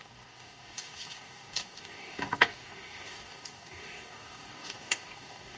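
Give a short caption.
Crisp, syrup-soaked jalebi crackling as fingers break the coils apart.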